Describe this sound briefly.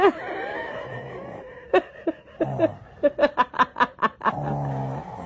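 A young child fake-snoring, making raspy, rumbling snore noises through an open mouth, with quick bursts of giggling and laughter in between.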